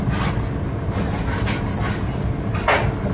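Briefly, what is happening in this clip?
Butter being handled and cut on a cutting board.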